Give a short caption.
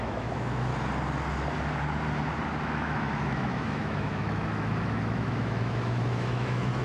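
Aircraft engines on a runway.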